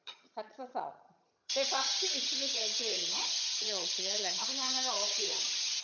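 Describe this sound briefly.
Stainless-steel pressure cooker venting steam.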